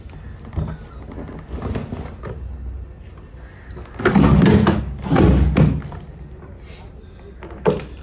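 Wooden harmonium case and cover being handled: two loud knocks a little past the middle and a sharper single knock near the end, with light rustling between.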